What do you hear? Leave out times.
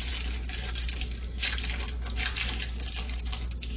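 Trading card pack wrapper being torn open and crinkled by hand.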